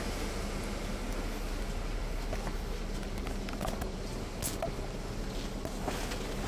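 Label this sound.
bus engine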